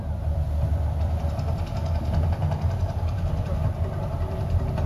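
The Mirage volcano attraction erupting: a loud, steady, deep rumble as its fire jets flare above the rock.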